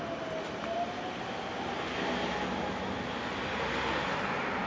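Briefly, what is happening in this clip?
A car driving past close by.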